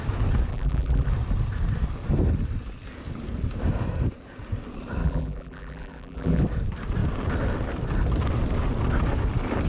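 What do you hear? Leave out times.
Mountain bike descending a dirt flow trail at speed: wind rushing over the camera microphone with a deep rumble, mixed with the tyres rolling on dirt and the bike rattling. The noise drops away briefly a few times.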